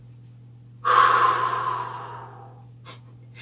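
A man's long, forceful breath out about a second in, loud at first and trailing off over a second or so, over a steady low hum.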